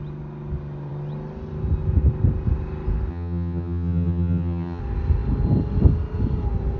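Supercharged 240-horsepower off-road vehicle's engine pulling hard up a steep hill. It grows louder and rougher as it climbs closer, and a steady whine comes in about five seconds in.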